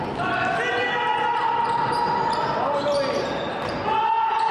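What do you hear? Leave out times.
Basketball game in a large, echoing sports hall: a basketball bouncing on the hardwood floor, over the voices of players and coaches calling out.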